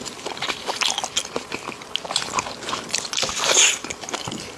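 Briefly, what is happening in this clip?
A person biting and chewing braised pig's trotter close to a clip-on microphone: irregular wet mouth sounds and bites.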